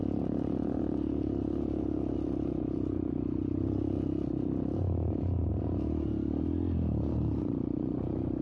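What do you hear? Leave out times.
Trail motorcycle engine running steadily while being ridden along a rough dirt track, heard from the rider's seat.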